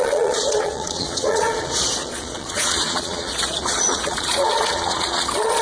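Several dogs playing, with short pitched vocalizations coming now and then, about four times.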